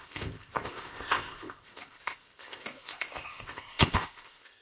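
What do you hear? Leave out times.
Pneumatic nail gun driving nails into a wooden board on the house.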